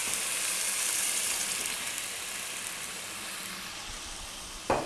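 Water poured from a saucepan into a hot pot of frying lentils and vegetables, a steady hissing rush that slowly fades as the pour ends and the pot settles. A few short knocks near the end.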